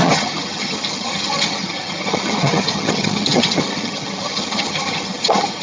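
Burning garage in a fully involved house fire, with faint scattered crackles and two sharp loud pops. The first pop comes just after the start and is the loudest; the second comes near the end.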